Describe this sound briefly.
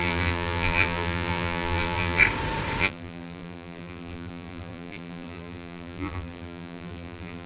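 Plastic Light My Fire sporks clicking and tapping against each other and against the fingers as they are handled, a handful of sharp ticks over a faint steady hum.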